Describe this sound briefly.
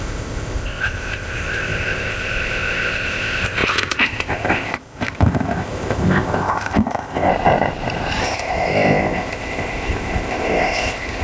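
Shallow river water rushing and gurgling around the camera, held at and just under the surface.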